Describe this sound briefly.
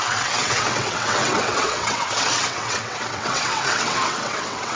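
Scalextric 1:32 slot car lapping the plastic track: its small electric motor whines and its tyres and pickup run noisily over the track, swelling and easing as it speeds up and slows for the corners.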